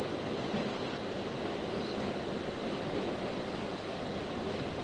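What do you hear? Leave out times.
New York City G train subway car running through the tunnel: a steady rumble and rush of wheels on the rails, with no single clanks standing out.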